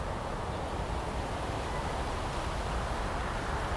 楓香林, Jinsha Township - Forest and Wind
Forest and Wind, Chicken sounds
Zoom H2n MS+XY